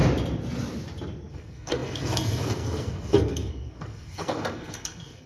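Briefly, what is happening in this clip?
Metal drawers of a powder-coated steel almirah being pushed shut on their runners.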